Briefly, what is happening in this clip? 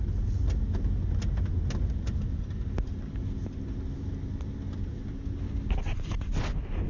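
Lamborghini Huracán's V10 running under way, heard inside the cabin, with heavy low road and wind noise. Scattered sharp clicks and knocks.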